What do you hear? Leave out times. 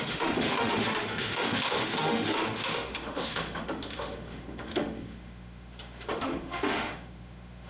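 Ratchet wrench clicking rapidly as it backs out the nuts and bolts holding the top rings of an antique gas pump.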